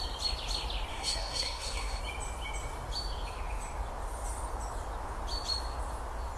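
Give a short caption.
Woodland birds chirping and calling, short high notes scattered throughout, over a steady low rumble of background noise.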